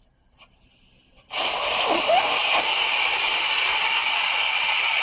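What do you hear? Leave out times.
Air escaping from an off-road tire's Schrader valve with the core removed, the tire being fully aired down from 35 psi.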